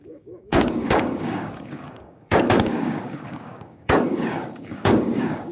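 A rapid volley of about six gunshots from hunting guns, some louder and closer than others, each trailing a long fading echo.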